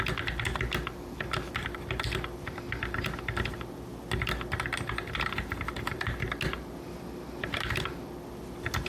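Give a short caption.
Typing on a KBD75 mechanical keyboard with lubed Gateron Black linear switches and DSA-profile PBT keycaps.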